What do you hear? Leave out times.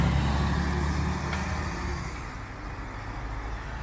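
Golden Arrow city bus's diesel engine running close by.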